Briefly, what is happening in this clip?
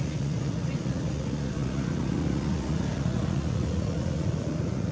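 A constant loud rumble like road traffic, with indistinct voices running through it.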